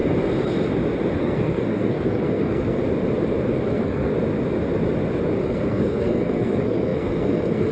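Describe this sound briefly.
Steady low rushing wind buffeting the microphone, with no distinct events.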